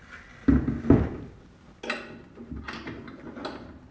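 Electric linear actuator being handled and fitted into its mounting bracket: a few sharp knocks and clunks, the loudest two about a second in, another about two seconds in and lighter ones after, with rubbing and rustling between.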